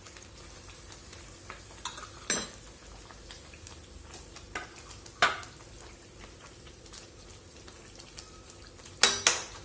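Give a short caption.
A spatula knocks and scrapes against a wok now and then, about a dozen sharp, irregular clicks. Under them is a faint steady sizzle of fried eggs cooking in fish sauce.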